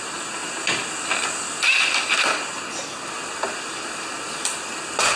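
Scattered clicks and light knocks of hand work with a tool in a lawn tractor's engine bay, about six in all. The sharpest come about one and a half seconds in and near the end.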